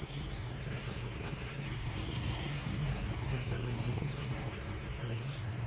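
A mass of farmed Thai crickets in their breeding boxes chirping together, a steady high-pitched trill with no break, over a low rumble.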